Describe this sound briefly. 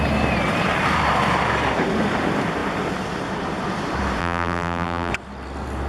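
Fire engine driving on a slushy, snowy road: engine hum under a steady rush of tyre and road noise.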